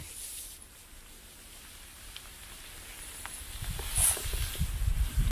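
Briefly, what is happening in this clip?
A hiker's footsteps on a leafy forest trail, with clothing and pack rustle and wind rumbling on the microphone.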